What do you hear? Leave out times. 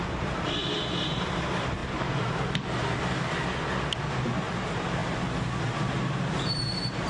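Steady street traffic noise.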